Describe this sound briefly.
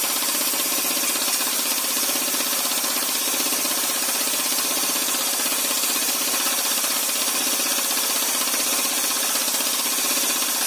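MK5 pneumatic rock drill boring a 110 mm hole, its compressed-air hammer running steadily with a hiss of exhausting air.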